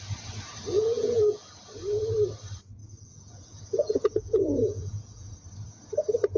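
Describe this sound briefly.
Pigeon cooing.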